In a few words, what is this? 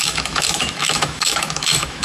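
socket ratchet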